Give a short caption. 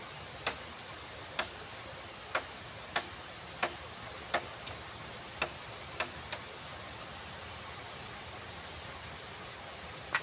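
Machete chopping into a green bamboo pole.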